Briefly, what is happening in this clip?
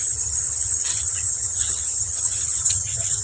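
Steady, high-pitched chorus of forest insects.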